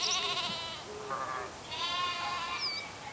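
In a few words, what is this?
animal calls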